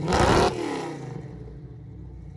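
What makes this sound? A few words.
truck engine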